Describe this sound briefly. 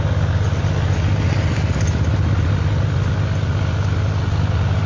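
Iseki 3510 tractor engine running steadily under load as the tractor, on cage wheels, drags a leveling board through flooded paddy mud.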